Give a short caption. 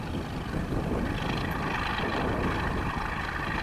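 Steam locomotive hauling a passenger train of carriages.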